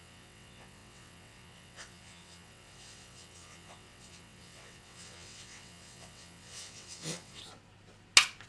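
Handling noise from a Rode VideoMic shotgun microphone being turned over in the hands: small, sparse plastic clicks and taps from its shock mount and body. One sharp click about eight seconds in, the loudest sound, is followed by a brief rustle. A faint steady hum runs underneath.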